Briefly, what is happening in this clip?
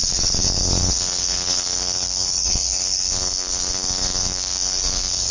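Electric tattoo machine buzzing steadily while its needles line a stencilled outline on skin.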